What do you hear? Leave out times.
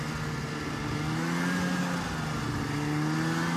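Snowmobile engine running on the move.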